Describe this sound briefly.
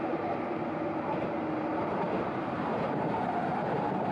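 N700-series Tokaido Shinkansen train passing close by on the tracks below.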